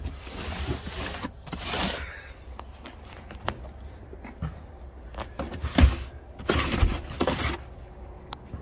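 Cardboard amplifier boxes being picked up and shifted about on a carpeted car trunk floor: scattered knocks and scuffs, with a sharp thump about five and a half seconds in and a short spell of scraping just after.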